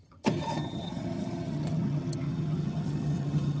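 Mercury F30 ELHPT EFI three-cylinder fuel-injected outboard starting on its electric starter about half a second in, catching at once and running on at a steady idle.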